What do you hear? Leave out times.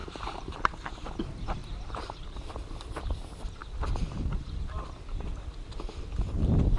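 Footsteps of a person and two dogs crunching through fresh snow at a walking pace, with irregular small crunches and clicks.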